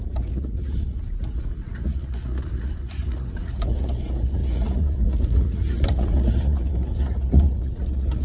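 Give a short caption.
Inside a Land Rover's cabin crawling downhill over a rocky dirt track: a steady low rumble from the drivetrain and tyres.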